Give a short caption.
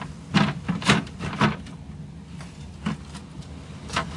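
Wooden poles knocking and clacking against each other and the frame as they are laid in place: about a dozen sharp wooden knocks at irregular intervals.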